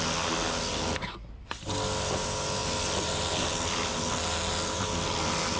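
Pressure washer running, its pump and motor humming under the hiss of the water jet hitting the boat's deck. It stops briefly about a second in, then starts up again.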